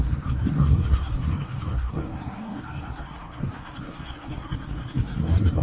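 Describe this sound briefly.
Wind buffeting the microphone in gusts.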